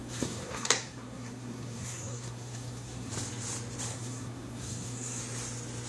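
Kittens wrestling on carpet: soft scuffling and scratchy rustling, with a sharp thump about a second in, over a steady low hum.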